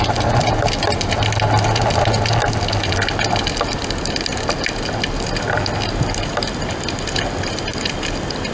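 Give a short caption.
Underwater ambience heard by a submerged camera.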